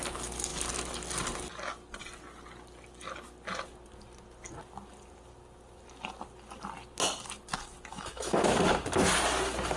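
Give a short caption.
Kitchen prep sounds.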